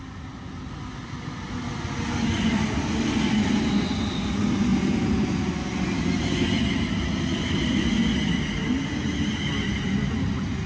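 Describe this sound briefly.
London Northwestern Railway electric multiple-unit train running along the platform.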